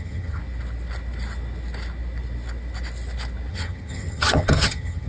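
Mostly near silence with faint small ticks, then a brief cluster of louder scrapes and clicks about four seconds in: a toothpick and waxed paper cup working against a glass candle lid as glittery UV resin is pushed into place.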